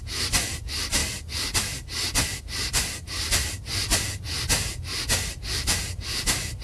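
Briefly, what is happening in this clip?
Kapalbhati (breath of fire) breathing.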